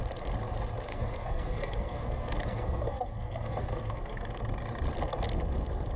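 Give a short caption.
Cyclocross bike ridden over rough ground: a heavy, steady rumble of wind and ground noise on the microphone, with the frame and drivetrain rattling and clicking.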